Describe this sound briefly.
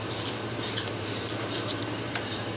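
Close-up eating sounds: scattered short clicks and smacks of chewing and of fingers picking at rice and food, about eight in all, over a steady low hum.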